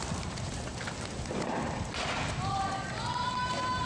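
Footsteps of sandals and small dogs' paws pattering on concrete, with one sharp click about two seconds in from a dog-training clicker. A faint distant voice calls out on a held pitch near the end.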